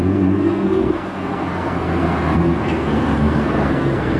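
Nissan GT-R R35's twin-turbo V6 engine pulling away at low speed. Its note drops in pitch at the start, holds for about a second, then quietens as the car drives off.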